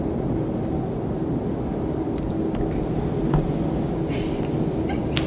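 Steady background hum of a parking garage, with a faint steady tone and a few soft, scattered clicks.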